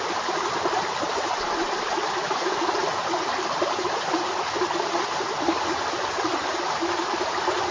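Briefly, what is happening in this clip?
Mountain stream cascading over rocks in small falls: a steady rush of running water.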